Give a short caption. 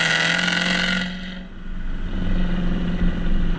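Mercedes E55 AMG's 5.4-litre V8 exhaust, fitted with C63 AMG mufflers, heard close up at the rear of the car while driving.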